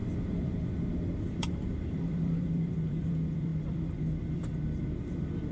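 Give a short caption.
Steady low rumble and hum inside a Boeing 737 passenger cabin on the ground.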